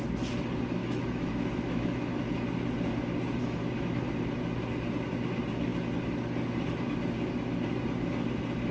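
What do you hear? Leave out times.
Shop ventilation fan running with a steady drone and low hum.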